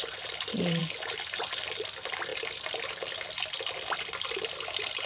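Water running into a fish pond from an inflow pipe: a steady trickling splash on the surface, with many small splashes.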